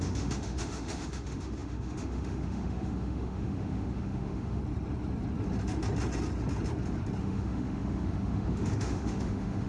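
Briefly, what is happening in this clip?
Diesel tractor engine running steadily and growing louder as the tractor draws closer.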